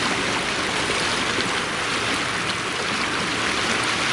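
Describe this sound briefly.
Small sea waves washing and lapping over shoreline rocks: a steady rushing wash that swells and eases slightly.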